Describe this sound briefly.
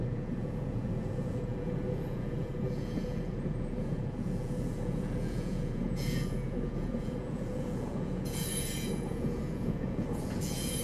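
GO Transit bilevel passenger coaches rolling past over a level crossing, a steady wheel rumble broken by short bursts of high-pitched wheel squeal.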